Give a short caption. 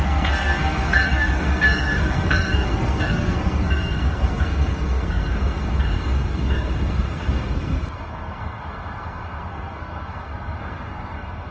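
Diesel freight locomotives rumbling as they move through a rail yard.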